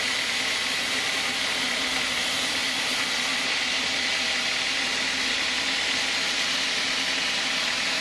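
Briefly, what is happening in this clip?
Band sawmill ripping a timber beam lengthwise. The blade runs steadily through the wood, a dense hiss with a faint high whine over it.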